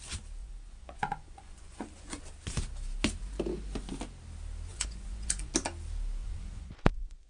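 Scattered handling clicks and knocks over a low steady hum, ending in one sharp, loud click about six and a half seconds in, after which the hum drops away.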